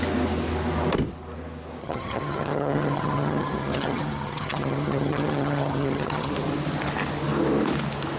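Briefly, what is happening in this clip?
A car running with a steady low engine hum and scattered clicks and knocks.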